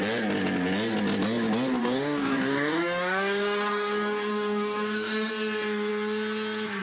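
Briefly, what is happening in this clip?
Golf cart powered by a 570 cc Yamaha snowmobile engine driving past and away.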